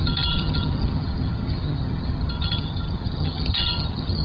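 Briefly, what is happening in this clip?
Great spotted woodpecker pecking at a metal wire-mesh peanut feeder.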